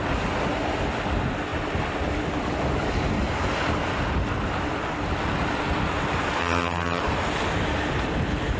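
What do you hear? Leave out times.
Small bay waves lapping and washing over shoreline rocks, with wind buffeting the microphone and a faint steady hum underneath.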